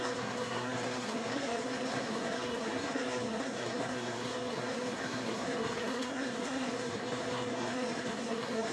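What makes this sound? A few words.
lathe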